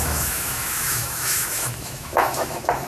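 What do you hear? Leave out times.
A blackboard duster rubbing across a chalkboard, a steady dry swishing as chalk writing is wiped off.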